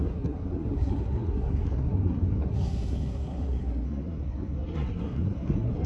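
New York subway train running, heard from inside the car: a loud, steady rumble of wheels on rail, with a brief rise of high hiss about two and a half seconds in.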